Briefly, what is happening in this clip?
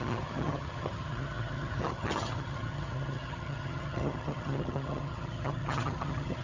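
Vehicle engine running steadily at idle, a low, even hum, with a few short knocks and clicks of handling on top.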